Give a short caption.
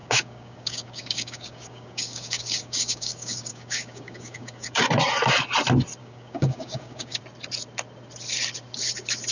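Baseball trading cards being handled and sorted: intermittent rustling and scraping as cards slide against each other and across a wooden tabletop.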